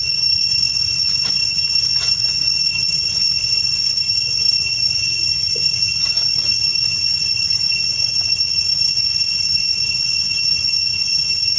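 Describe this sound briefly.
Loud, steady high-pitched whine of a cicada chorus, unbroken, with a low rumble underneath.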